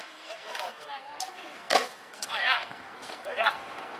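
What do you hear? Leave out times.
Stunt scooter wheels rolling on concrete, with repeated sharp clacks and knocks of decks and wheels landing on the ramps and coping.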